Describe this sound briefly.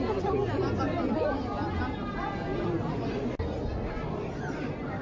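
Several people chattering and talking over one another.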